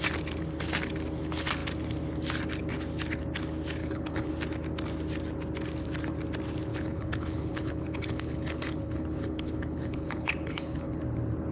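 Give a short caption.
Hands stretching, twisting and folding slime.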